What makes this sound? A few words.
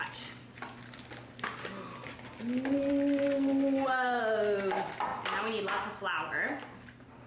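voice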